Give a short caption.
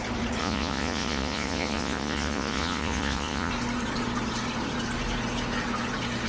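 Aquarium filter running, its water falling steadily into the tank with a constant trickling splash and a steady low hum.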